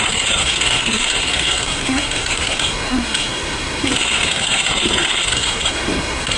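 Rapid mechanical ratcheting clicks in two long runs, the second starting about halfway through, then a few short bursts near the end.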